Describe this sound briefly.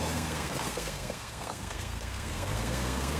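UAZ Patriot SUV's engine working hard in low gear through deep mud ruts.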